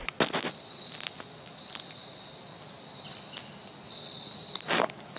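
An insect calling with a steady high-pitched trill that breaks off briefly about three and a half seconds in and resumes. A few crunching footsteps on dry leaf litter and twigs; the loudest comes about four and a half seconds in.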